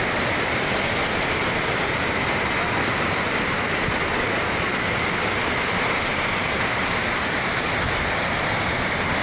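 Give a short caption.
Waterfall cascading over rock into a churning pool at close range: a steady, unbroken rush of white water.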